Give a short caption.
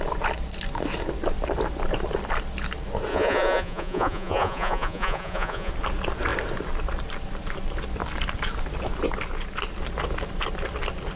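Close-miked chewing and mouth smacking while eating braised kimchi with pork.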